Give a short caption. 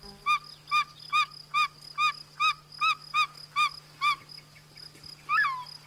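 Short-toed eagle calling.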